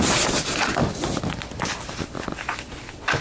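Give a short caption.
Two kittens play-fighting on a hardwood floor: paws scrabbling and patting on the wood.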